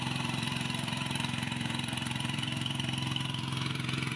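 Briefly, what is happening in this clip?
Single-cylinder diesel engine of a two-wheel hand tractor running steadily under load as its cage wheels churn through a flooded rice paddy.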